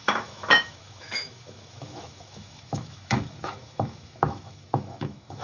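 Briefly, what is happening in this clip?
Grated tomato and onion sizzling in a non-stick frying pan while a wooden spatula stirs them, knocking and scraping against the pan.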